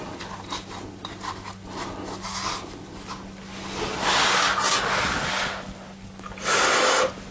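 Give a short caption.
Paper towel rubbing and rustling against the metal bowl of an oil burner's fuel pre-filter as it is wiped clean, with a steady faint hum underneath.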